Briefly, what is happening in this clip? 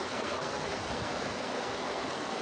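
Small forest creek running over rocks and a little cascade: a steady, even rush of water.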